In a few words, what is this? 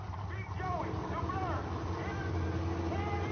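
car engine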